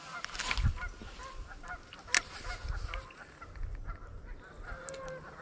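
Geese honking over and over, short calls overlapping through the whole stretch, over a low rumbling noise that is loudest about half a second in.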